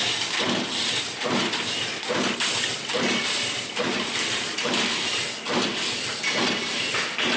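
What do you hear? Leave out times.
Transformer wound-core cut-to-length line running, silicon steel strip feeding through its rollers and being sheared into lengths.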